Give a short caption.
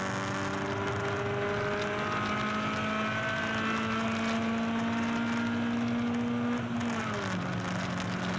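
Race car's engine heard from inside its stripped, caged cockpit while lapping a circuit under load.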